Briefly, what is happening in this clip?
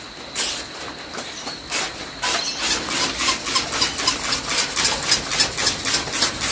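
Trigger spray bottle squirting short hissing sprays onto sheet metal.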